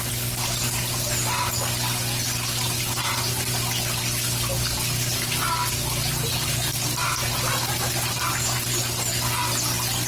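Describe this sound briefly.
Water trickling and splashing steadily from the pump-fed pipes of an aquaponics system into the pond, with small irregular splashes and a steady low hum underneath.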